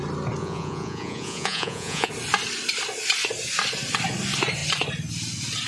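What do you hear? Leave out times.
Metal tongs clanking and scraping against a wok and a stainless steel plate as noodles are tossed and stir-fried, in irregular runs of clicks and clatters.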